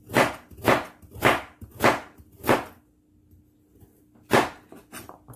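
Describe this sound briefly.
Kitchen knife slicing a carrot into rounds on a plastic cutting board.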